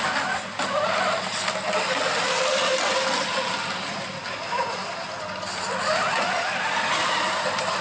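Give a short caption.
Electric motor and gears of a vintage Tamiya radio-controlled Toyota Celica Gr.B rally car whining as it drives over grass, the pitch rising and falling with the throttle.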